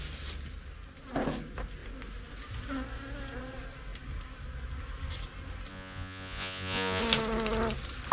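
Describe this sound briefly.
Honeybees buzzing around an opened hive, with scattered knocks and scrapes from the hive parts being handled.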